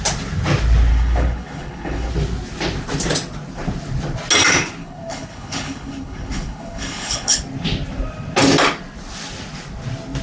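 Tools and parts being handled at a workshop bench: small clicks and knocks, with two louder, sharp clatters a little under four and a half seconds in and near the end.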